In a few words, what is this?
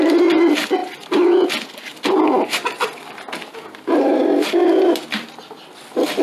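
rooster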